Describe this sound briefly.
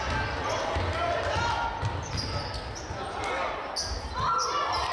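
Basketball game in play on a hardwood gym court: a ball dribbling and players' and spectators' voices calling out, echoing in the large gym.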